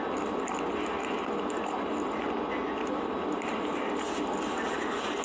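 Close-mouthed chewing of soft bread with mashed beans: scattered small wet mouth clicks over a steady background hum.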